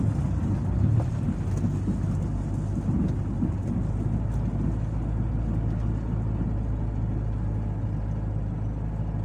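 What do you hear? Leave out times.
Renault 4CV's small rear-mounted four-cylinder engine running on the move, heard from inside the cabin.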